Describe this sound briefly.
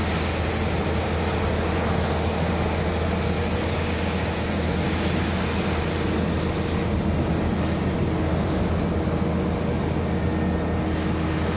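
Heavy engine running steadily at a constant speed, with a strong low hum.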